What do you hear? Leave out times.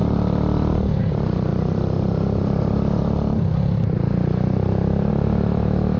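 Honda CGL125's single-cylinder four-stroke engine running as the motorcycle rides along at low street speed.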